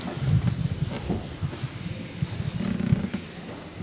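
Handling noise from a handheld microphone: irregular low bumps and rustles as the person holding it moves around and sits down.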